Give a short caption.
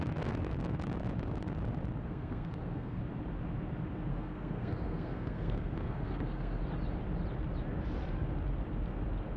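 Falcon 9's nine Merlin 1D first-stage engines at full thrust during liftoff and climb: a loud, steady rushing noise.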